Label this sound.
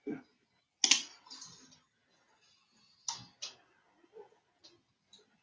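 clicks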